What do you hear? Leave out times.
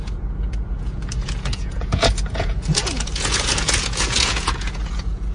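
A clear plastic takeout bag rustling and crinkling as a hand rummages through it.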